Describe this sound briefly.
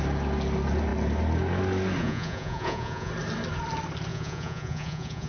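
Small scooter engine, a Mondial Wing's 49cc bored out to 100cc, pulling the scooter up under throttle.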